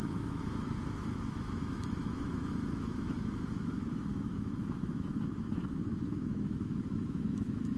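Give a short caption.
Motorcycle engine running steadily as the bike is ridden along, heard from the bike itself, together with road noise.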